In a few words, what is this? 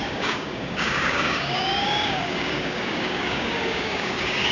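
RC motorcycle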